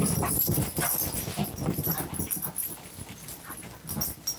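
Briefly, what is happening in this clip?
Shih Tzus playing.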